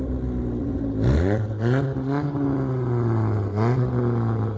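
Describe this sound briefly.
Chevrolet Corsa's 1.6 four-cylinder engine running through an open, free-flowing dual-tip exhaust, revved again and again in quick blips that rise and fall back to idle.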